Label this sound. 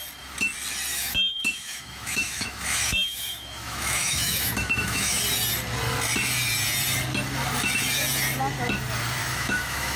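hammer on anvil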